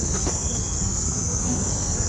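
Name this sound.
shaken jar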